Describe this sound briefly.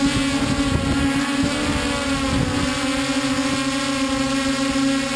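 Hexacopter drone's electric motors and propellers whirring steadily, heard from the camera mounted on the drone itself.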